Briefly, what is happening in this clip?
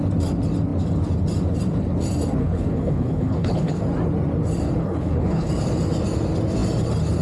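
Underground mine tour train running through a rock tunnel: a steady rumble of the cars on the rails under a low motor hum, with scattered clicks and rattles.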